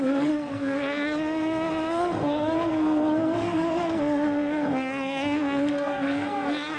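Car engine held at high revs while spinning doughnuts in an off-road drifting show, the pitch wavering with small dips as the throttle is worked. A thin high-pitched whine comes in about six and a half seconds in and falls away near the end.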